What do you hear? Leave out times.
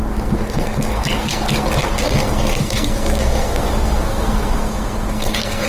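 Ginger ale poured from a glass bottle into a blender jar of chopped vegetables: a steady soft trickle with a scattering of small ticks.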